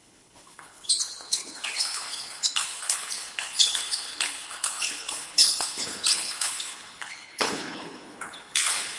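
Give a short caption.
A table tennis rally: the celluloid-type ball clicks sharply off the rubber bats and the table in a quick, irregular run of hits.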